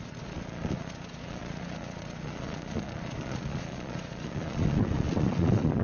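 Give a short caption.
Electric welding arc crackling and hissing steadily, with an engine running underneath.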